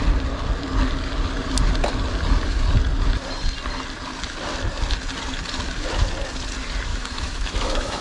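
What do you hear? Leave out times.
Mountain bike being ridden uphill on a wet trail: heavy wind rumble on the camera's microphone over tyre and drivetrain noise, with scattered clicks and knocks.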